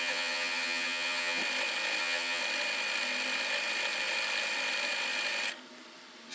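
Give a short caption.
Usha Dream Maker 120 computerized sewing machine running, stitching embroidery patterns with a steady high whine.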